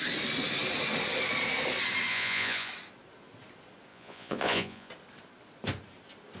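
LEGO EV3 tank robot's motors and tracks running for about three seconds with a steady whir, then stopping. Two sharp knocks follow, about a second and a half apart.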